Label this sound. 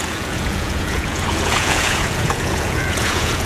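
wind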